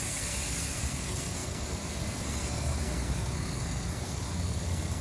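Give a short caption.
Crane truck's engine running steadily at idle, a continuous low rumble.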